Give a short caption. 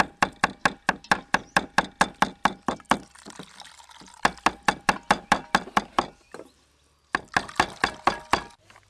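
Wooden pestle pounding lemongrass, garlic and chilli in a wooden mortar for curry paste.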